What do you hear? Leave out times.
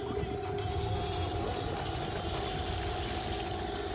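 A boat's engine idling steadily, a low rumble with a constant hum over it.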